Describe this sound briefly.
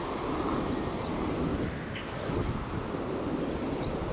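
Ocean surf breaking and washing up a sandy beach, with wind rumbling on the microphone; the wash swells louder a couple of times.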